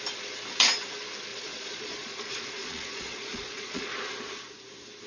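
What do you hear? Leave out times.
Onions sautéing in an Instant Pot's stainless steel inner pot: a wooden spoon stirring and scraping through them.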